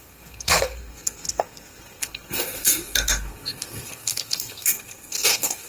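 Scattered light clicks and ticks at irregular moments as a steel circlip is worked onto the layshaft of a Triumph Trident T160 five-speed gearbox and into its groove.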